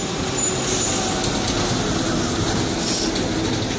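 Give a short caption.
City bus driving past.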